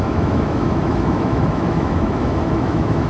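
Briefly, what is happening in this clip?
Road and engine noise heard inside a moving car's cabin.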